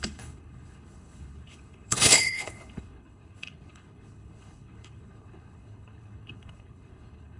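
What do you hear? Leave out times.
Plastic toy train pieces being handled: scattered faint clicks and taps.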